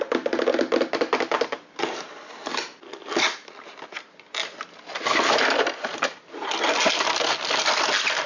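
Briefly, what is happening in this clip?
Hands squeezing and stretching a goo-filled Goo Jit Zu Spider-Man stretch figure, with scattered short handling noises.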